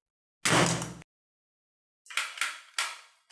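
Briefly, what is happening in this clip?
Plastic toy dart revolver being handled and worked: one loud sharp snap.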